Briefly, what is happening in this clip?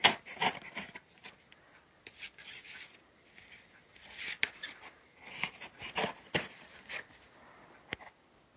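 Cardboard CD sleeves and a hardcover book being handled in a box set: irregular rustling, sliding and light tapping of card and paper.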